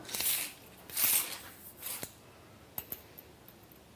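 Metal tape measure being handled and its blade pulled out: three short hissing scrapes about a second apart, then two sharp clicks about three seconds in.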